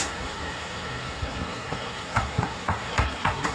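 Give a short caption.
Clear acrylic stamp block being knocked lightly against an ink pad and cardstock on a desk while inking and stamping a rubber stamp.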